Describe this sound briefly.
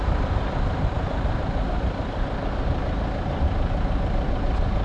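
Car on the move: steady road, tyre and engine rumble.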